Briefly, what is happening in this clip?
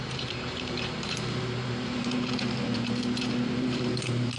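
Light metallic clicks and clinks of a hex key and a steel bracket being handled as a bolt is screwed back into a motorcycle's front brake caliper mount, over a steady low hum.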